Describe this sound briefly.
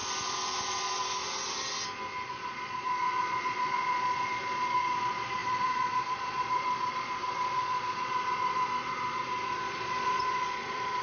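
Motorised wet-cutting circular bridge saw running with a steady whine as its blade cuts through tile.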